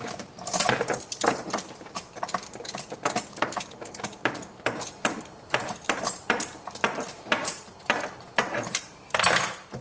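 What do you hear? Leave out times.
Hand tools clicking and knocking against the plastic frunk trim of a Tesla Model Y as fasteners are taken out.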